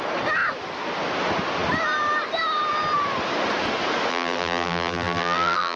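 Shallow beach surf rushing and washing in over the sand, a steady loud wash of water. High-pitched children's calls ring out over it about two seconds in and again just before the end.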